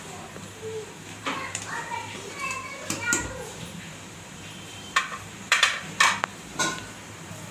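A metal spoon knocking and clinking against a steel cooking pan while the kadhi is stirred: about six sharp clinks in quick succession a little past the middle. Children's voices can be heard earlier.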